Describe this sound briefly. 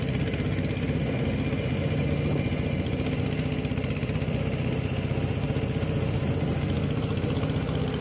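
A small boat's engine running steadily at a constant speed.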